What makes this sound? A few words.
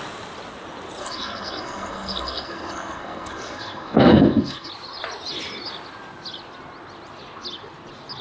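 crockery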